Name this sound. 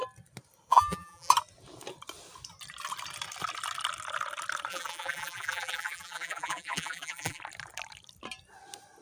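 pouring liquid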